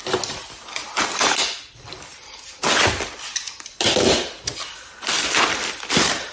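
Cardboard boxes being shifted and set down by hand: a series of knocks, thuds and rustles, the loudest a heavy thump about three and a half seconds in.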